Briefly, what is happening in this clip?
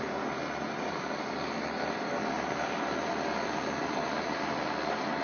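Handheld gas blowtorch burning with a steady, unbroken hiss, its flame held on the tip of a bullet standing in a pan of water to anneal it.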